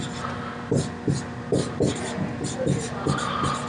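Dry-erase marker writing on a whiteboard: a quick run of short, faint scratching strokes as a word is written out letter by letter.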